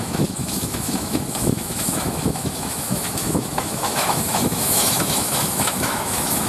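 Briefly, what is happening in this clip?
Px29-1704 narrow-gauge steam locomotive working a passenger train past at close range, its exhaust beating steadily.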